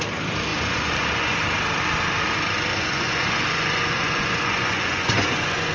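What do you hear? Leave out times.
An engine running steadily with a low, even hum.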